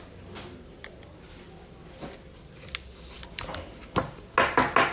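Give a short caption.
Trading cards being handled: a few light clicks and rustles.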